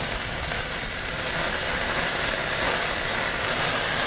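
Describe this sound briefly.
Whiskey flambéing in a cast iron skillet.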